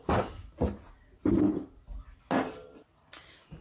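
Hard parts being handled and knocked together: four separate knocks and clunks in the first three seconds, from the pieces of a hair dryer stand, a matte gray base and a metal post.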